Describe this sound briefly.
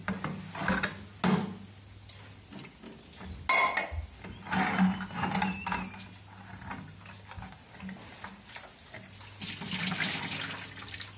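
Water sloshing in a plastic bucket while a metal mug is dipped and set down, with a series of sharp knocks and clinks of mug and bucket.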